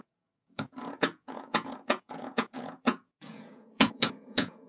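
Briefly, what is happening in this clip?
Small neodymium magnetic balls clicking and snapping together as they are placed one by one, in quick runs of sharp clicks with short pauses between.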